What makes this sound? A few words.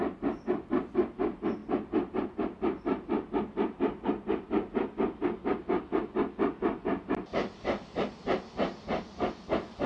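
steam locomotive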